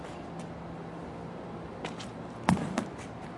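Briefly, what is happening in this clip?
Medicine ball hitting concrete.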